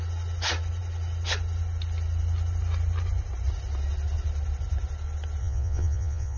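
Insects chirping in a steady, fast high trill over a low steady rumble, with two sharp clicks about a half and one and a half seconds in.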